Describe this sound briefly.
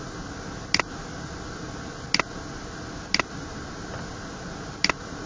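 Computer mouse button clicking: about nine single sharp clicks at irregular intervals.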